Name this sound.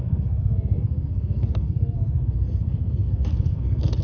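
plastic bag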